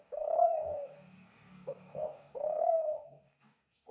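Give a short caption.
Spotted dove cooing over and over: a few short notes run into a longer, louder coo.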